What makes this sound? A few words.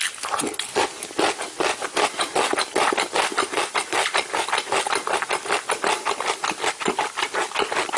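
chewing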